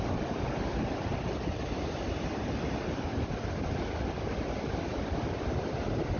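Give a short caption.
Heavy surf breaking on a sandy beach, a continuous wash of waves, with wind buffeting the microphone.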